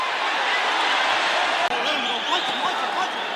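Boxing arena crowd: a steady din of many voices and shouts, with a couple of sharp knocks.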